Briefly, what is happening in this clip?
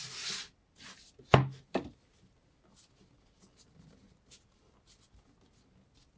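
Objects handled on a tabletop.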